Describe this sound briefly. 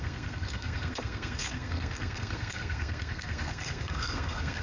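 Mouth sounds of a man chewing star gooseberries.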